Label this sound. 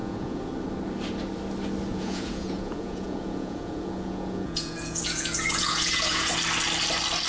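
pouring water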